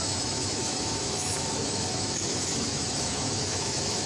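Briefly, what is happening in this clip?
Snack pellet drying oven running: a steady machine noise with faint steady whines over it.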